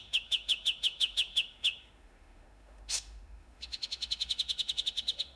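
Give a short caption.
Songbird tutor recording: a loud songbird repeating phrases of rapid, sharp staccato 'shot' notes and high rattling trills, with short pauses between phrases.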